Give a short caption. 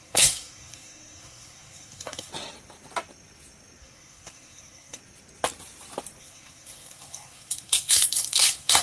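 Dry firewood sticks knocking and clattering against each other and the woven cane basket as they are packed in.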